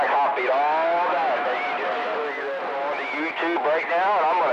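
A voice coming in over a CB radio, thin and tinny with the low and high ends cut off, talking without a break.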